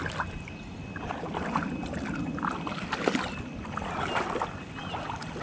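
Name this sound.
water splashing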